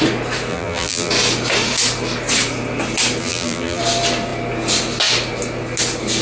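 Scattered light clicks and knocks, about a dozen at irregular intervals, over a steady low hum, with a short faint tone near the middle.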